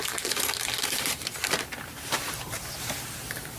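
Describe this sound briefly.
Small hose clamps and hardware being rummaged through.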